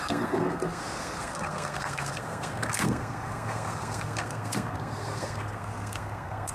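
A few sharp knocks and scrapes as a snapping turtle's opened shell and carcass are handled on a wooden surface, the loudest about three and four and a half seconds in, over a steady low hum.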